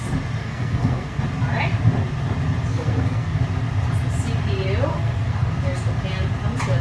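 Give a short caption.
Light clicks and rustles of a small cardboard box, a stock CPU cooler's packaging, being handled and opened, over a steady low hum.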